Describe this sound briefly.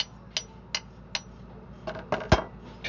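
Hammer striking the steel flange yoke of a truck propeller shaft to seat a cross-joint (universal joint) bearing cup.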